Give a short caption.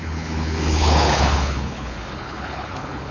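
A car driving past.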